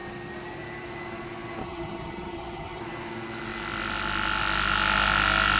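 Small brass model steam engine running on steam from a toy boiler: a steady hum, and about three and a half seconds in it grows much louder, with a high steady whine and hiss as the engine picks up speed on a full head of steam.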